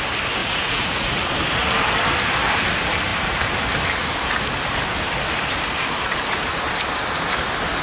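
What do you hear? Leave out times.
Heavy thunderstorm downpour of rain and hail falling onto a flooded, hail-covered street: a steady rushing hiss.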